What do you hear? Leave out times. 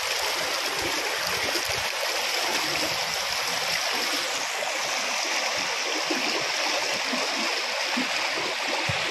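Heavy rain falling on a river, a steady even hiss.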